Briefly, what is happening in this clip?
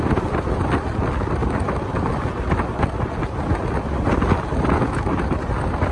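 Wind buffeting the microphone held out of a moving passenger coach's window, over the steady rumble and clatter of the train's wheels on the track.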